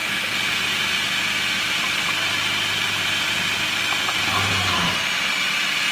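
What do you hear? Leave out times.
Food processor motor running on low with its shredding disc, grinding cauliflower florets into cauliflower rice. It is a steady whirring hum.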